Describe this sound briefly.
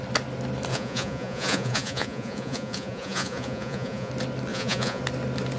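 Plastic snack-kit packaging crinkling and crackling as it is handled and its film lid is peeled back from the tray, in irregular bursts of small crackles. A steady low hum runs underneath.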